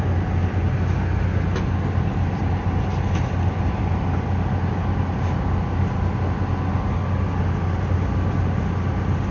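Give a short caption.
An engine running steadily at idle, a low even rumble, with a few faint clicks and knocks over it.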